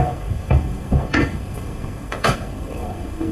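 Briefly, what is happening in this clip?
Wooden spatula knocking and tapping against the side of a non-stick wok while stirring a curry in coconut milk: about six sharp, irregular clicks.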